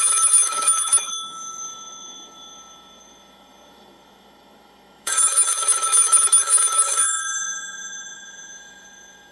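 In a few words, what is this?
telephone bell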